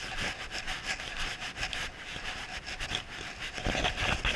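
A saddled mule walking along a dirt trail: uneven hoof steps and the clicking and rubbing of its tack, with heavier thuds near the end.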